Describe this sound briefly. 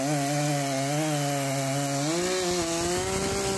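Large two-stroke chainsaw cutting through a thick slash pine trunk, its engine pitch wavering under load.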